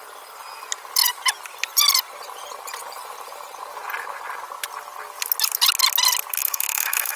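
A spoon clinking and scraping in a bowl as the banana-heart salad is stirred, in a quick run of clicks lasting a second or two about five and a half seconds in. Earlier, about a half and one and a half seconds in, two short animal calls falling in pitch.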